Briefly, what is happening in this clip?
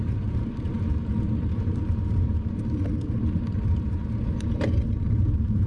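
Wind rushing over the microphone and tyre rumble from a bicycle ride, a steady low rumble with a faint steady tone near 1 kHz underneath.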